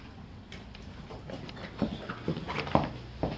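Small forks clicking and scraping on china plates while eating cake, a run of short, scattered clicks that come more often in the second half.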